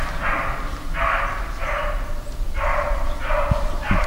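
Beagle baying on a rabbit's scent trail: a steady run of similar barks, about seven, one every half second or so, the sign of the hound running the rabbit.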